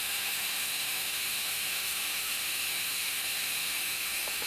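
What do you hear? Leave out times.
Sagmit M120 rear hub freewheeling as the spinning wheel coasts. The freehub pawls give a fast, loud, continuous ratcheting buzz that slowly drops in pitch and fades as the wheel slows. The freehub body has just been cleaned and reassembled after two years of neglect.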